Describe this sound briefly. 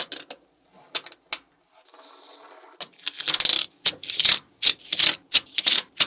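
Small neodymium magnet balls clicking and snapping together as they are pushed, split and pressed into place with a plastic card and fingers: a long run of sharp, irregular clicks.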